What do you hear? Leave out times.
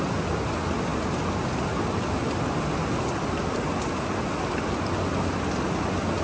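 Steady rain falling, an even loud hiss with no breaks.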